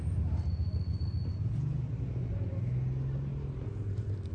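A motor vehicle's engine running close by: a low rumble with a slightly wavering pitch that eases off near the end.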